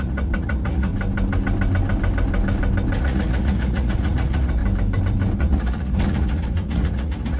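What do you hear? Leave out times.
Excavator-mounted hydraulic rock breaker hammering into rock with rapid, even blows, over the excavator's diesel engine running steadily under load, heard from inside the cab.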